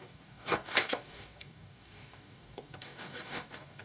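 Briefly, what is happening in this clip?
Irregular light taps and clicks.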